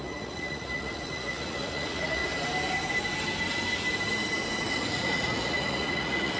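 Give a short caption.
London Overground Class 378 Electrostar electric train pulling away from the platform, its traction motors whining in a rising pitch as it picks up speed over a rumble of wheels on rail.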